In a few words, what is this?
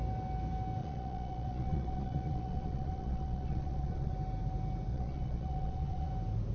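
level crossing alarm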